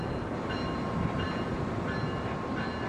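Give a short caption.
MARC commuter train of Bombardier multilevel passenger cars rolling past on steel rails: a dense rumble with steady high-pitched wheel squeal and a faint regular clicking, slowly fading.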